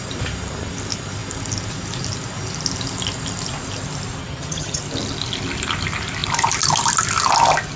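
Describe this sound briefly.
Thin stream of tap water running into a bathroom sink and splashing onto a cat lying in the basin.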